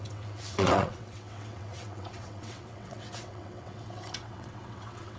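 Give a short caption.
Cookware clatter.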